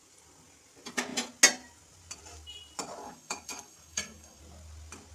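Steel spatula scraping and knocking against an iron kadai while fish-roe fritters are turned in hot oil. There are several sharp scrapes from about half a second in, with a low hum near the end.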